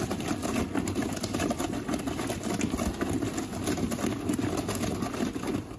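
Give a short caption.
Top-loading washing machine drum turning mid-cycle with a busy rattling noise.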